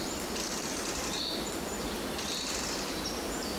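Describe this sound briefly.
Forest birdsong.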